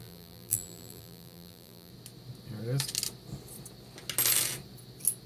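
Small metal lock parts clinking and scraping as a Mul-T-Lock Interactive cylinder is taken apart: a sharp ringing clink about a second in, then two sliding metal scrapes and a last light click as the core is worked out of the cylinder body.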